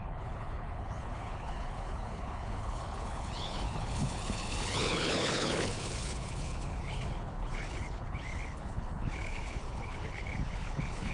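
Losi Hammer Rey RC rock racer, on a 3S battery, with its electric motor whining up in pitch about three and a half seconds in. Then comes a loud rush of motor and tyres on grass as the truck passes close, about four and a half to five and a half seconds in, over steady low background noise.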